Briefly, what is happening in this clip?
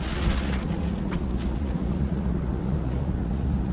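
Wind buffeting the microphone: a steady, low, noisy rumble with a faint hum underneath.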